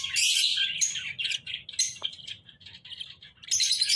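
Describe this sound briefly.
Budgerigars chirping in high, rapid notes.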